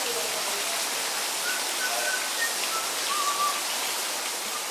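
Small pond fountain's spray falling back onto the water: a steady, even splashing hiss.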